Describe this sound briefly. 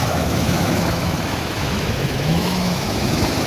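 Jet ski engine running and revving, its note rising and falling repeatedly as the craft speeds up and turns, over a steady wash of waves.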